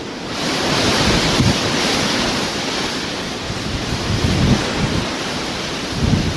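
Storm wind rushing in a loud, steady hiss that swells suddenly about half a second in, with gusts buffeting the microphone in irregular low rumbles that grow stronger near the end.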